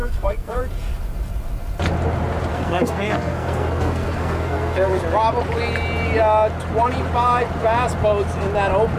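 Honda outboard motor running steadily with a low hum, setting in abruptly about one and a half seconds in, under people talking.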